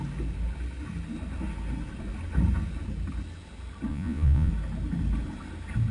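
Water slapping against a small boat's hull under a steady low rumble, with two louder knocks about two and a half and four seconds in.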